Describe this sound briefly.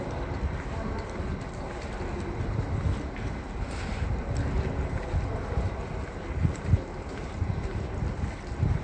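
Wind buffeting the phone's microphone in irregular low gusts, over faint background noise.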